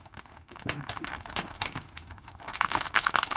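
Clear plastic packaging bag crinkling and crackling as an action figure is worked out of it, with sharp clicks from scissors cutting the wire twist ties that hold the figure. The crinkling grows denser and louder in the last second or so.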